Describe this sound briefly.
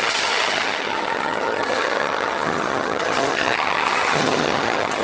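Ice hockey play on a rink: skate blades scraping the ice, sticks clacking, and players' voices.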